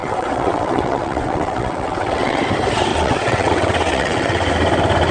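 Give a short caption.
Motorcycle engine running while riding along a dirt road, with wind and road noise on the microphone.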